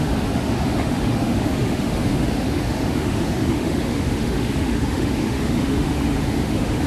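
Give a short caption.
Steady rushing of the Manavgat Waterfall, river water pouring over a low, wide rock step and churning through rapids.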